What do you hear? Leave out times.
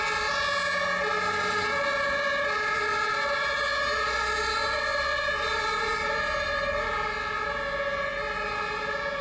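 German two-tone emergency-vehicle siren (Martinshorn) on fire brigade vehicles, alternating between two pitches.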